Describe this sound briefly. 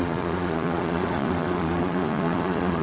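Steady in-flight noise of an Airbus A320-232 in cruise, heard from inside the aircraft: a continuous rush of airflow and engine hum.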